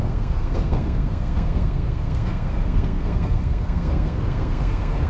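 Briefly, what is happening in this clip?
Kyoto Randen (Keifuku Electric Railway) tram: first the low rumble of the car running, heard inside the cabin.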